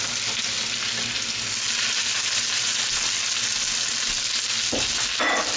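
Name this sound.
frying food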